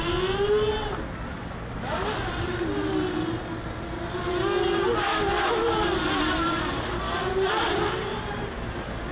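EMAX Nighthawk Pro 280 racing quadcopter flying on DAL 6040 props: the brushless motors and props give a buzzing whine that wavers in pitch as the throttle changes. It swells about halfway through and briefly again a little later.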